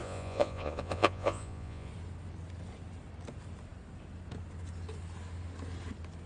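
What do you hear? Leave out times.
A plastic model handcar and its cardboard box being handled and packed.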